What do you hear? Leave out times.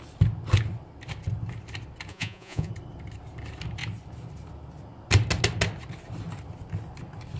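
Hard plastic clicks and clacks from handling a battery-powered plastic toy: cylindrical batteries clicking into its battery compartment and the plastic shell knocking as it is turned and pressed. The clicks come irregularly throughout, with a few louder knocks.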